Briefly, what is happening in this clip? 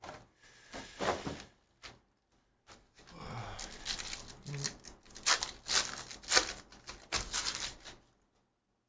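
A Panini Phoenix hobby box being handled and a foil trading-card pack torn open by hand, a run of short crinkles and rips.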